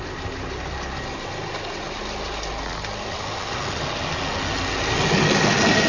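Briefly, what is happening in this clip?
Model railway locomotive running along the track with a string of coaches, its small electric motor humming and the wheels rumbling on the rails.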